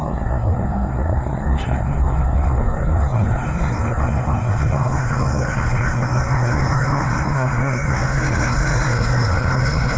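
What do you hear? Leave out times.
Pacific National NR class diesel-electric locomotives, V16 diesel engines, passing in multiple with a steady deep engine rumble that grows slowly louder, and a thin whine slowly rising in pitch.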